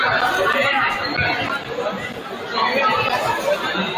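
Indistinct chatter of several voices in a school gymnasium, with no clear words.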